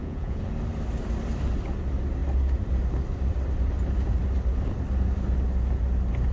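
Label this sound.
4x4 vehicle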